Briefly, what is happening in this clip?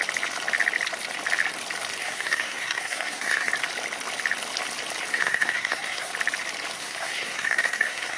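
Water running steadily through a small irrigation ditch between flooded rice paddies.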